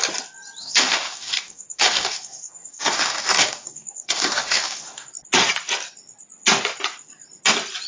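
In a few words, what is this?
hoe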